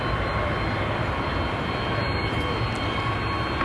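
Airliner engines running steadily: an even rumble and hiss with a faint constant high whine.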